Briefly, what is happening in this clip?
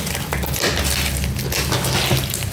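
Hands squishing and kneading a large mass of clear glitter slime mixed with foam beads.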